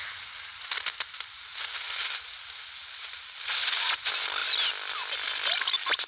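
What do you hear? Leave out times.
Static hiss and crackle from the speaker of an Atlanfa AT-105 portable multiband receiver being tuned between shortwave stations, with a few brief whistling tones sliding in pitch.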